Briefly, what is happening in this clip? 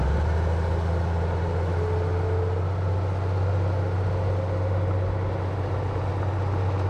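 Diesel engine of heavy earth-moving machinery running steadily with a deep drone.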